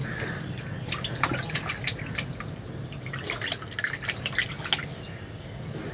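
Light splashing and dripping as a baby paddles its hands in water in a plastic tub: many small, irregular splashes that thin out near the end, over a low steady hum.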